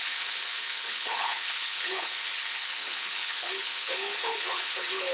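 Hamburger meat frying in a pan, a steady sizzling hiss, with faint voices over it.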